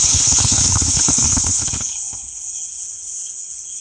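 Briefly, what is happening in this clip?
Ground firework fountain (200-gram, Cutting Edge 'Ninja') burning.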